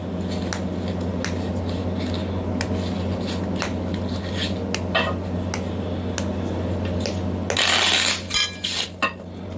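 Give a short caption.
Kitchen knife cutting into a pomegranate's rind by hand, with scattered light clicks and taps of the blade and fruit against a ceramic plate, over a steady low hum.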